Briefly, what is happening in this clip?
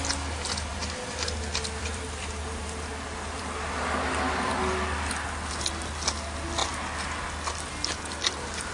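A cat chewing and eating ham, with irregular sharp clicks and smacks of its mouth on the meat.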